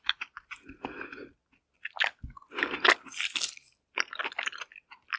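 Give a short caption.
Close-miked biting and chewing of a whole steamed Korean zucchini: moist clicks and crunches in bursts with short pauses.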